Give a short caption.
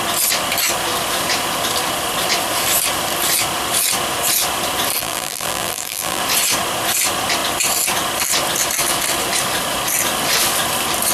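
A small metal blade scraping and smoothing the concrete patching on a concrete statue's leg in short, quick strokes.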